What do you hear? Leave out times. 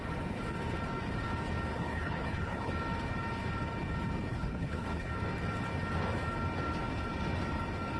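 Freight train of double-stack container cars rolling past at close range: a steady rumble of wheels on rail, with steady high ringing tones held over it.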